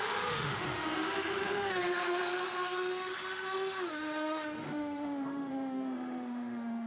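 Porsche 991 GT3's flat-six with an Fi Exhaust system driving past at high revs. It makes one strong wailing note that is loudest about one and a half seconds in, steps down in pitch about a half and three and a half seconds in, then sinks slowly as the car pulls away.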